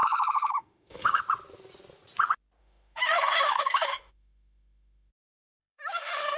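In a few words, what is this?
turkey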